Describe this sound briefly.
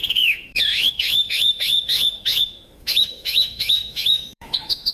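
Songbird tutor recording for training cage birds.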